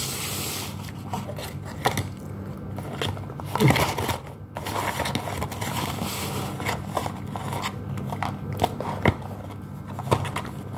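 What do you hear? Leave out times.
Paper and cardboard fast-food packaging being handled and opened.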